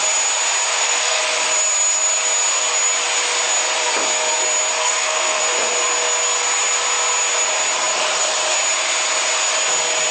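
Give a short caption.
Canister vacuum cleaner running steadily with a constant high whine as its floor nozzle is pushed over a tiled kitchen floor.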